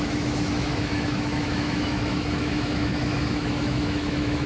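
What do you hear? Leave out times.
Carrier air-cooled chiller running: a steady machinery hum with one constant mid-low tone over a low rumble.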